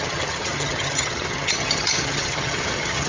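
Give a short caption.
Small glass spice jar of bay leaves being handled over a cooking pot.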